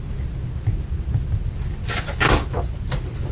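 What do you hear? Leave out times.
Tarot cards being handled: a few faint clicks and taps.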